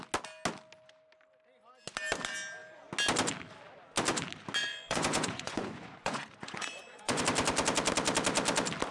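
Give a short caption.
Gunfire: single shots at an uneven pace.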